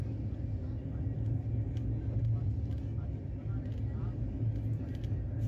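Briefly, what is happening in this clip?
Steady low rumble of a moving train, heard from inside the passenger carriage, with faint voices in the background.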